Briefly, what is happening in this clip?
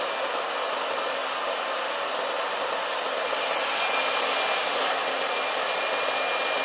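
Hair dryer running steadily, blowing hot air onto glue to soften it, with a thin high whine over the rush of air.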